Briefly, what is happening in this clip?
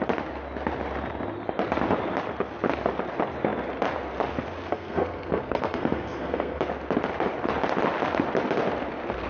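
New Year's fireworks and firecrackers going off all around in a dense, irregular barrage of bangs and crackles.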